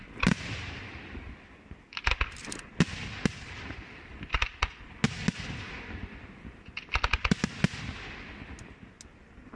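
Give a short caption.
Aerial firework shells bursting in rapid salvos.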